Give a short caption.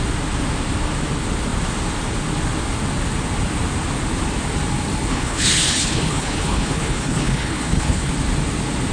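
Steady background noise of a large airport terminal corridor, with a few short hisses.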